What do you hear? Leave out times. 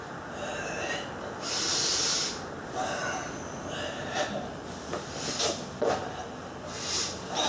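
A kung fu practitioner doing Sam Chien "qi" breathing, with long, hissing breaths drawn in and let out between four short, sharp, loud exhales. This is forceful breathing through nose and mouth, set to the movements of the form.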